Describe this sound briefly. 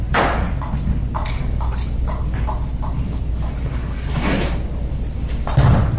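Table tennis ball clicking on table and paddles.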